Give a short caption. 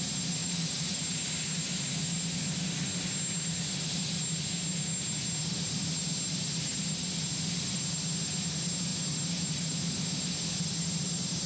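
Turbine engines of the Marine One helicopter, a Sikorsky VH-3 Sea King, running steadily on the ground: a constant high whine over a deep, even hum.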